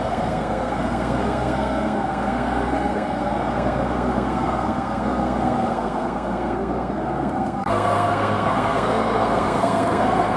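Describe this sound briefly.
Diesel engine of a homemade crawler-track tiller running steadily under load as it tills a flooded rice paddy.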